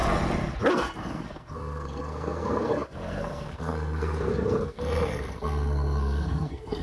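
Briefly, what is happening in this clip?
Anatolian shepherd dog (Malaklı) growling deep and low in long rumbles, one breath after another, a warning at a stranger coming close.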